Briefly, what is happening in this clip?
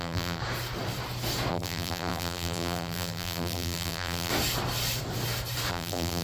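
A bare hand rubbing oil into a wooden axe handle: soft, irregular strokes of palm sliding along the wood, over a steady low hum.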